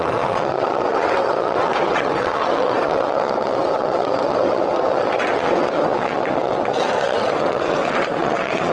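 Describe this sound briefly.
Skateboard wheels rolling steadily over rough concrete in a parking garage, a continuous rumble with scattered small clicks.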